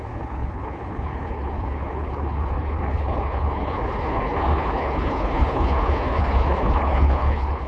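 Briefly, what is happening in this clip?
A Shinkansen 200 series bullet train in 12-car formation approaching at speed and running past.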